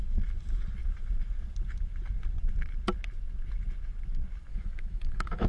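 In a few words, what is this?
microphone wind noise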